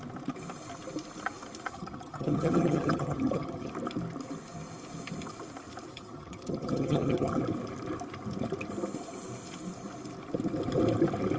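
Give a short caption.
Scuba diver breathing through a regulator underwater.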